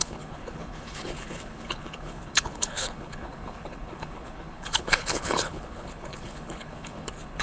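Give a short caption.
Close-up eating sounds: irregular wet smacks, chewing and slurps as cooked shellfish meat is bitten and sucked from the shell, with small clicks and scrapes of the shell being handled.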